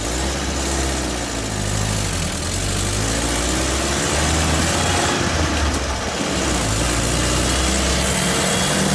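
Rover's driveline heard from beneath the moving vehicle, by the gearbox casing and propeller shaft: steady road and drivetrain noise over a low drone, with a whine that rises and falls in pitch. This is the driveline noise that the owner is trying to track down.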